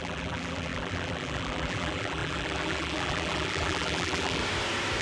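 Toyota LandCruiser 70 Series 4.5-litre V8 turbo-diesel, fitted with a GTX-470 turbo kit, running under load on a chassis dynamometer during a power run. The sound grows louder about two and a half to three and a half seconds in, and the revs are just starting to climb near the end.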